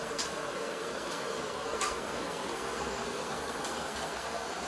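Lit gas burners on a commercial gas range and barbecue grill, burning with a steady noise under test, with a few light clicks.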